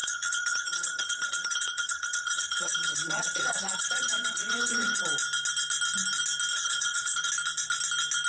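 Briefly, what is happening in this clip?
A metal bell rung rapidly and without pause, a steady high ringing made of very fast strokes.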